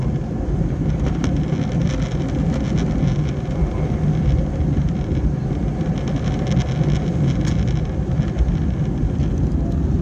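Jet airliner taking off, heard inside the cabin: a steady, loud low rumble and roar from the engines at takeoff thrust as the plane lifts off the runway and climbs.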